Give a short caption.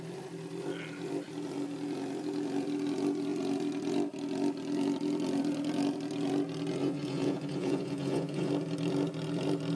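Honda CBR600RR inline-four engine in a custom ATV idling steadily through its exhaust.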